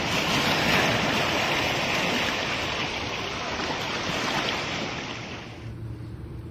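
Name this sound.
ocean waves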